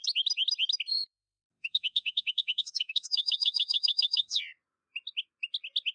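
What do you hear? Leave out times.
European goldfinch singing.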